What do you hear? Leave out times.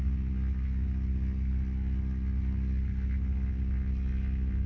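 Small plane's propeller engine running steadily, heard from inside the cockpit.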